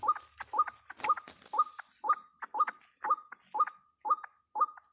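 White-breasted waterhen (ruak-ruak) calling: a steady run of short, repeated croaking notes, about two a second.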